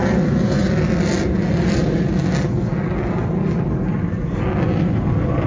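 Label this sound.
aircraft engine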